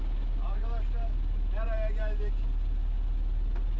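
A small fishing boat's engine running steadily under way, a loud low rumble heard from on board, with a voice speaking briefly twice over it.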